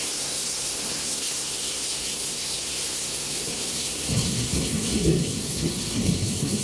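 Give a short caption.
Heavy rain pouring steadily onto a flooded paved yard.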